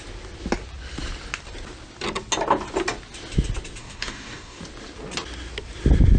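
Mountain bike clicking and rattling as it is moved along, its freewheel hub and drivetrain ticking in irregular bursts, thickest about two and a half seconds in. Near the end comes a heavy, low thump.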